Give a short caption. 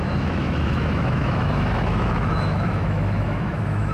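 Scania P380 heavy-haul truck's diesel engine running as it drives slowly past, with road noise.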